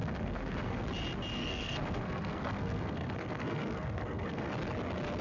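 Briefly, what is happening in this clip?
Loud wind rush buffeting the microphone over the running engine of a KTM Duke 250 single-cylinder motorcycle at road speed.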